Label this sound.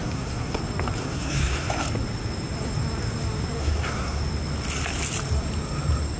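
insects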